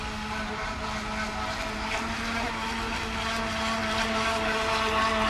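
Radio-controlled model boat's motor running with a steady whine of several held tones, growing a little louder toward the end, over a low rumble.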